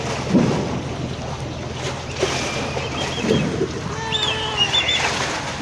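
Tabby kitten meowing several times, short calls and then longer drawn-out ones, over wind buffeting the microphone; small birds chirp faintly.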